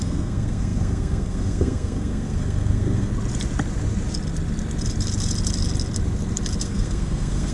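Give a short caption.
Boat motor running steadily with a low rumble while trolling.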